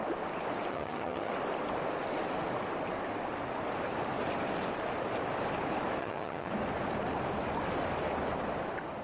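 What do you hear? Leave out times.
Creek water flowing over a rippling surface.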